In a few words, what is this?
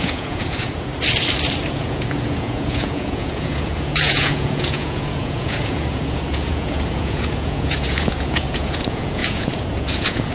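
footsteps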